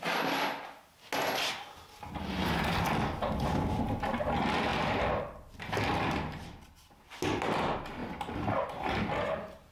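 A homemade 2x4 dolly on old metal casters being rolled and pushed about on a plywood floor, in several rough, rattling bouts of a second or more each, after a few sharp knocks at the start. The casters are dry and unoiled and swivel stiffly, so it rolls clunkily.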